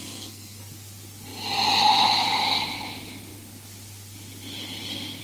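A woman's soft, slow breaths while she holds a seated forward fold: three breaths, the middle one the loudest.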